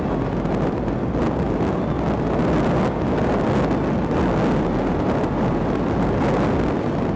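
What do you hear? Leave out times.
Steady rush of wind on the microphone of a camera mounted on a Parrot Disco fixed-wing drone in fast, low flight, mixed with the drone's electric pusher-propeller motor running.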